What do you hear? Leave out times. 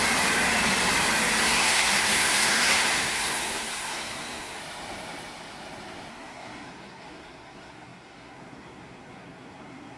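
An ÖBB Railjet of two coupled sets, driving trailer leading and locomotive at the rear, running through the station without stopping.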